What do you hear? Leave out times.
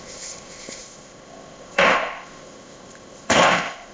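Objects being handled and set down on a wooden work surface.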